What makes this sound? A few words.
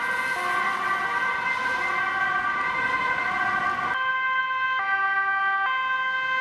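siren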